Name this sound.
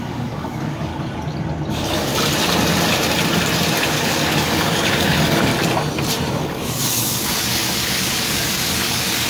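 running water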